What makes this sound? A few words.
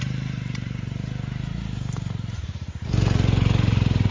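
motorcycle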